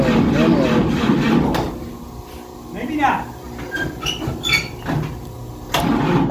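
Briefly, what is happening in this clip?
Old fire truck engine being cranked by its starter in three long attempts, with short clicks between them, and never catching: a cold-weather no-start.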